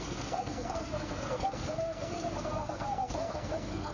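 Steady engine and road rumble from a vehicle running ahead of racing bullock carts, with men's voices shouting over it.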